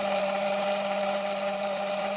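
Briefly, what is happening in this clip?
Small lathe running with a steady motor whine while sandpaper is pressed against the spinning brass lighter part, sanding out rust pits.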